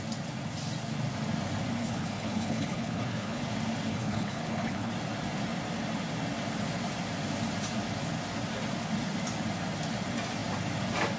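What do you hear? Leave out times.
Steady low rumble of kitchen machinery with a faint sizzle of frying, and a few light clinks of a metal spatula on the cookware.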